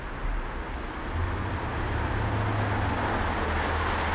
cologne, gladbacherstrasse, unterführung
mittags in unterführung, taubengurren aus zahlreichen nestern dazu heftiger strassenverkehr
soundmap nrw - social ambiences - sound in public spaces - in & outdoor nearfield recordings